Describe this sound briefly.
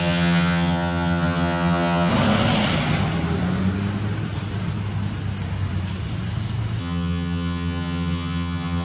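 Road traffic passing, with vehicles swelling and fading several times over a steady low hum.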